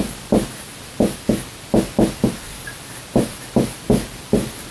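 Dry-erase marker writing on a whiteboard: about a dozen short, faint strokes at an uneven pace as an equation is written out.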